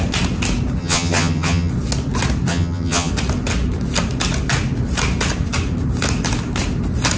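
A deck of fortune-telling cards being shuffled by hand in an overhand shuffle: a quick, irregular run of soft card clicks and slaps, several a second.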